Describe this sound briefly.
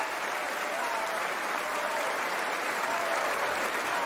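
A large convention crowd applauding, the applause swelling gradually louder.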